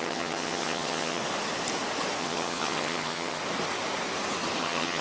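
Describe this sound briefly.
Whitewater rushing steadily through a river rapid, an even, continuous rush of water.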